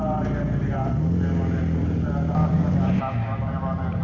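Several folkrace cars racing on a dirt track, their engines running hard, one holding a steady note for about two seconds midway, with a voice talking over them.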